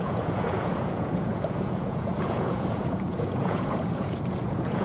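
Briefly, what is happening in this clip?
Wind buffeting the microphone in irregular gusts over a steady low rumble, with choppy sea water.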